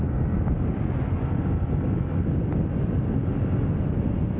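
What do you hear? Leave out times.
Steady wind rushing over the microphone of a motorcycle riding at speed, with a low engine hum underneath.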